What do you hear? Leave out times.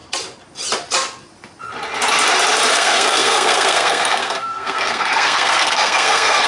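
Electric drive motor and gears of a custom radio-controlled Joustra Mitsubishi toy truck whining as it drives.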